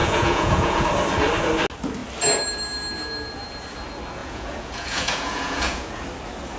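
A steam locomotive working as it pulls away, with voices around it, until the sound cuts off abruptly. About a second later comes a single bell stroke that rings on for about a second and a half. Near five seconds in there is a brief rattling burst as the crank of a wooden magneto wall telephone is turned.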